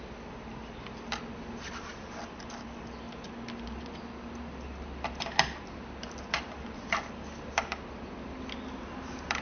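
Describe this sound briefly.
Small metal and plastic parts of a compass gear mechanism clicking and clinking as a screwdriver works on them and they are set down on a wooden table: scattered sharp taps, thickest in the first two-thirds.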